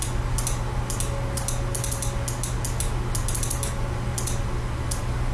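Computer keyboard keystrokes and mouse clicks, irregular and a few a second, over a low steady hum.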